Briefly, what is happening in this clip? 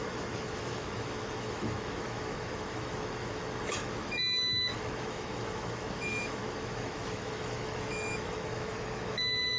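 Low-end UPS transferring to battery.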